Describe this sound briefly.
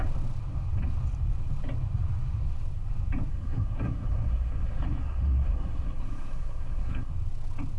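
Vehicle driving slowly over a rough dirt and gravel road: a steady low rumble of engine and tyres, with scattered knocks and rattles as the wheels go over rocks and ruts.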